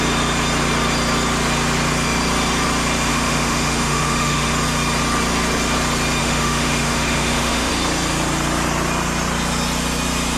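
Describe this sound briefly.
EZ Boardwalk 40 portable bandsaw mill's engine running steadily at a low level.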